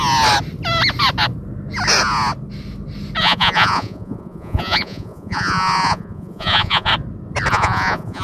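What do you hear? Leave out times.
Nestling songbirds in the nest giving repeated short, rough begging calls in quick bursts.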